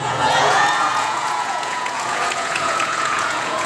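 A crowd of young people cheering and shouting, with some clapping, breaking out suddenly and staying loud.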